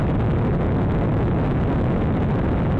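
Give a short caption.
Loud, steady, distorted rush of wind and motor noise picked up by the onboard microphone of a radio-controlled plane in flight.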